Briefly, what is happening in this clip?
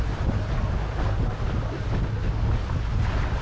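Wind buffeting the microphone of a moving motorboat, a steady low rumble, with water rushing along the hull.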